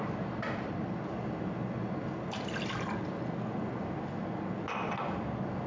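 Water drops falling into a white enamel pan of water: about six short plinks, irregularly spaced and some in pairs, over a faint steady background hiss.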